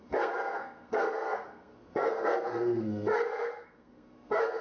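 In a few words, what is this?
dog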